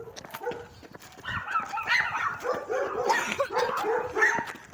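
A dog barking and yipping rapidly, several short barks a second, starting in earnest about one and a half seconds in.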